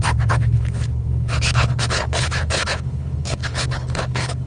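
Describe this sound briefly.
A paint marker's nib scratching across paper in short bursts of quick strokes.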